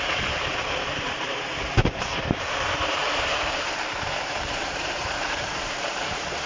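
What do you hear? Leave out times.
Fireworks going off.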